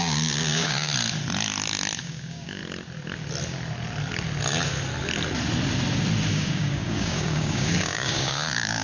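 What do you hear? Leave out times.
Racing ATV (quad) engines revving hard on the dirt track, their pitch rising and falling over and over as the riders work the throttle.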